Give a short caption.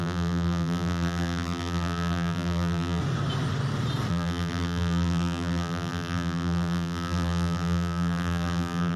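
Street traffic: motorcycle and vehicle engines running with a steady low hum.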